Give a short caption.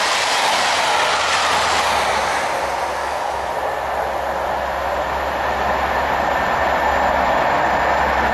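LNER Peppercorn A1 Pacific 60163 Tornado, a three-cylinder steam locomotive, passing at about 90 mph. Its exhaust beats come in quick succession as it approaches.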